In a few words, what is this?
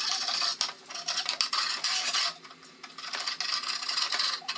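drum sander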